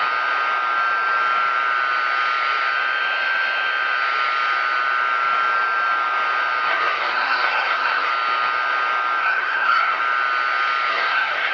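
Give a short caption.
Pratt & Whitney JT9D-7 turbofan engines of a Boeing 747-200 running steadily. An even roar carries a strong, steady high-pitched whine on top.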